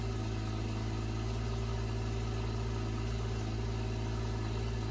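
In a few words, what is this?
car engine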